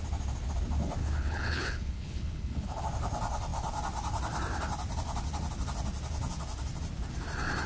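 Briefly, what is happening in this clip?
Graphite pencil shading on drawing paper: faint, quick back-and-forth scratching strokes that run steadily.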